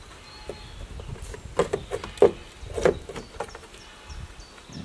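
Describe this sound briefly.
Blows struck on timber with a hand tool: irregular sharp knocks.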